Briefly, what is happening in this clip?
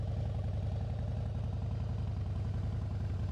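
The 2015 Harley-Davidson Fat Boy Lo's V-twin idles through its Vance & Hines exhaust.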